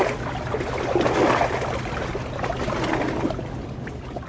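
Water sloshing and gurgling with bubbles, irregular and choppy, fading toward the end.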